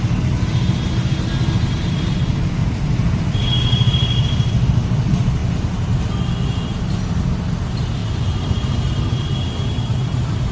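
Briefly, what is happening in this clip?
Steady low outdoor rumble.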